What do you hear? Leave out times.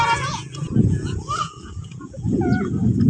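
Children's voices at the water's edge.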